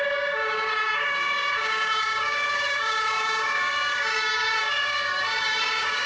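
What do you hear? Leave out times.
German two-tone sirens (Martinshorn) of fire engines on an emergency run, several at once, each stepping between its high and low tone out of step with the others.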